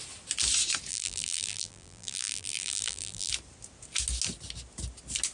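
Paper scraps being handled: a string of short, faint, irregular rustles and crinkles.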